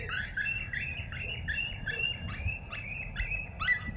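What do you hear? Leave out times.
A long, dense chorus of short, high animal calls, many overlapping in quick succession.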